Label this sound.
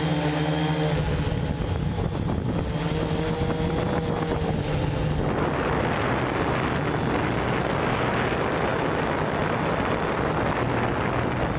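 drone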